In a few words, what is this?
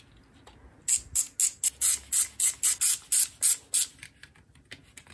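ratchet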